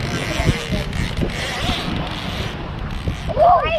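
Wind buffeting the microphone over a steady hiss, then a short high-pitched wavering shout from a person near the end.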